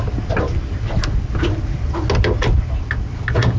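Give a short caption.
Scattered clicks and knocks of a single-lever boat engine control being fitted to the cockpit wall and its lever worked back and forth.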